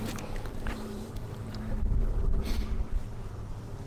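A motor's steady low hum, with gusts of wind rumbling on the microphone, loudest about two seconds in.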